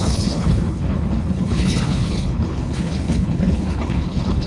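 Steady low rumble of a passenger jet heard from inside the cabin.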